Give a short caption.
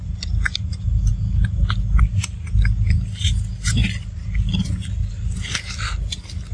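A monkey biting and chewing mango: a string of short, irregular clicks and crunches, over a steady low rumble.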